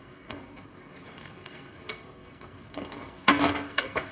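Wooden spatula scraping and knocking against a kadai while fried cauliflower is stirred into thick gravy, mostly quiet at first with a faint click, then a run of louder scrapes and knocks from about three seconds in.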